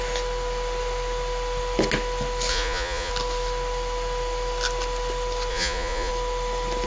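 A steady electrical tone with a higher overtone, typical of the battery inverter that powers an EL-wire light-up mask. A sharp click comes about two seconds in, and a few faint clicks follow later.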